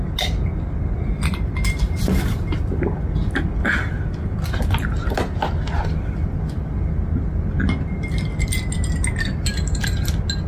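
A drinking glass and a plastic water bottle handled on a plastic-covered table: scattered clinks and knocks, the loudest about two seconds in. Near the end, water is poured from the bottle into the glass.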